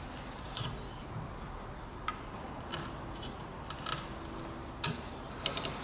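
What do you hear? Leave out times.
End-cutting pincers biting into and pulling rusty nails out of an old wooden scythe handle.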